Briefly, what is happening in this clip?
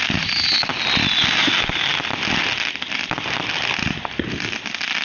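Fireworks going off in a rapid barrage: many bangs over dense crackling from bursting stars.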